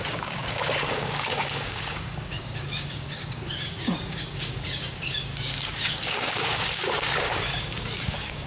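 Water splashing and sloshing as monkeys swim through a muddy pond, in two bouts: one about half a second in, and a louder one around six to seven seconds in.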